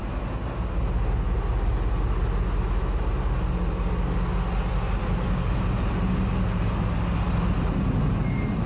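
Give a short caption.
Diesel locomotive engine running steadily at idle, a continuous low drone.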